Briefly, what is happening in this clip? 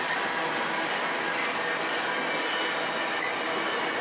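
Double-stack intermodal freight train's loaded container well cars rolling past close by: a steady loud rumble of steel wheels on rail, with faint steady ringing tones running through it.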